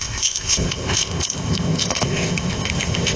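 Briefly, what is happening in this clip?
Small metal parts clicking and tapping against each other as a pressure washer's brass pump head, its valve parts and a bolt are handled.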